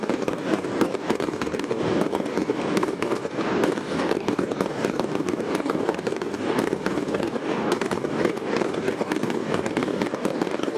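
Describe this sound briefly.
Fireworks display.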